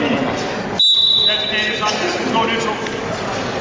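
A referee's whistle blown once about a second in: one shrill, steady blast lasting about a second, which in wrestling stops the action.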